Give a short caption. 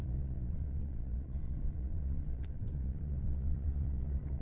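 Steady low rumble of a car driving slowly along a block-paved street, heard from inside the cabin.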